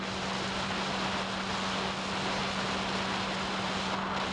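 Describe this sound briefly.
Onboard sound of a SkyHunter FPV plane in flight: the electric motor and pusher propeller hum steadily under a loud rush of wind, the hum shifting slightly in pitch a couple of times as the throttle changes.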